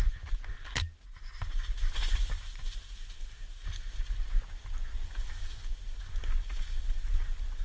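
Low, buffeting rumble of a mountain bike descending fast on a dirt forest trail, wind and trail vibration on the action camera's microphone, with one sharp knock about half a second in.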